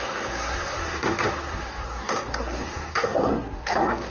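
Metal spoon scraping and knocking against an aluminium pot about four times while stirring shredded cabbage and carrots, after a splash of water has gone in with a steady hiss.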